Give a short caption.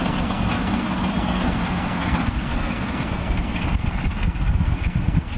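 Diesel-hauled passenger train running past, with the Class 50 locomotive's engine and the coaches' wheels clattering over the rail joints.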